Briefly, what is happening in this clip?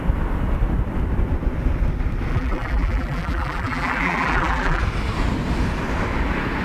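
Twin-engine jet airliner's engines at takeoff power as it rolls down the runway: a loud, steady low rumble with a rushing hiss.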